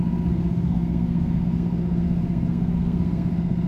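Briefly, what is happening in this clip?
Class 156 Super Sprinter diesel multiple unit's underfloor Cummins diesel engine running steadily under power as the train gets under way, heard from inside the passenger saloon as a low, even drone.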